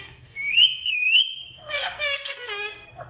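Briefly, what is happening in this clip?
Indian ringneck parakeet chattering in repeated bursts of high, speech-like mimicry.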